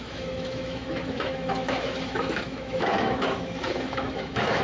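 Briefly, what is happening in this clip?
Sumitomo hydraulic excavator's diesel engine running steadily under load.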